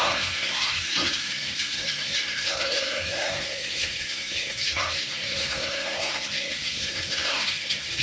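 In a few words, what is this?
handling noise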